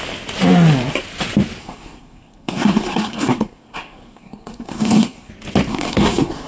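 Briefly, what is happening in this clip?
Bubble wrap and cardboard packaging being handled.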